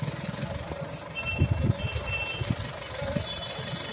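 A vehicle's engine idling, with a few faint, short high tones about halfway through and again near the end.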